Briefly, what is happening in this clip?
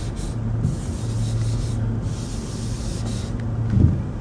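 Whiteboard duster rubbing across a whiteboard to erase marker writing, in several long hissy strokes with short pauses between them.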